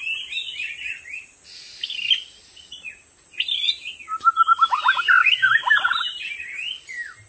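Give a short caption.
White-rumped shama singing: phrase after phrase of rich, varied whistles and rapid trills.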